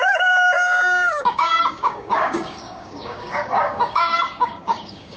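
A rooster crowing: one long cock-a-doodle-doo lasting about a second and a half, followed by shorter calls.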